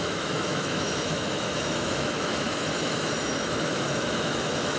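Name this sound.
jet engine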